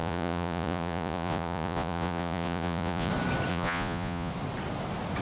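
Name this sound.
golf club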